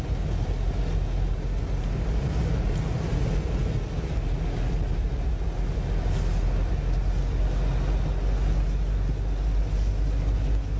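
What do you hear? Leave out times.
Steady low rumble of a vehicle driving along a road, engine and road noise mixed with wind noise.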